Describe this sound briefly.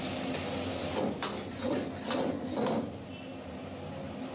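Metal ladle clanking and scraping in a steel wok as noodles are stir-fried.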